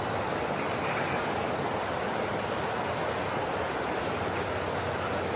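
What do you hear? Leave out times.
A steady, even hiss with no distinct knocks or tones.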